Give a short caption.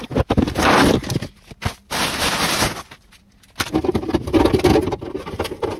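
Handling noises from work on a ducted air-conditioner's sheet-metal indoor unit: scattered clicks, scrapes and knocks.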